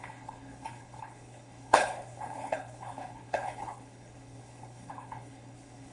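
Sliced onion being scraped off a ceramic plate into a metal baking pan: soft handling noise with a few sharp knocks and clinks of the plate and hands against the pan, the loudest about two seconds in.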